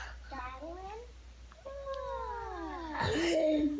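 A toddler's high-pitched vocalizing: short wavering squeals, then a long falling squeal ending in a loud shriek near the end.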